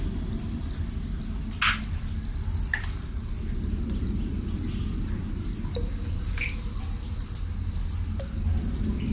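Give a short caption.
Crickets chirping in a steady, evenly pulsing high trill over a low steady rumble.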